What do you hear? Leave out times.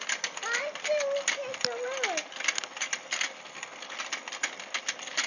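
Battery-powered toy fishing game running, its turning board and gears giving a steady, rapid clicking rattle.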